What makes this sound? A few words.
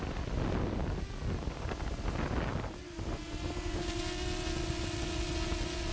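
drone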